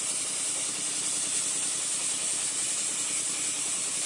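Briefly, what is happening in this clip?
Wet sandblasting machine running: a steady machine drone under a loud, continuous hiss of air and wet abrasive being blasted out.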